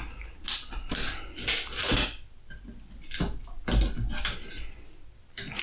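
Plastic mechanical keyboard switches on a Keyboardio Model 01 plate being worked by hand: about eight irregular sharp plastic clicks and clacks as the switch housings are pressed and prised with the fingers.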